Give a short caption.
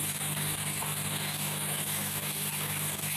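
Water running steadily into a fish tank from an inlet pipe, with a steady low hum underneath.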